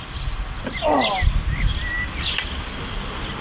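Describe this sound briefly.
Small birds chirping in short high calls over a low rumble.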